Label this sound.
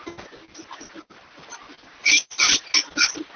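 animal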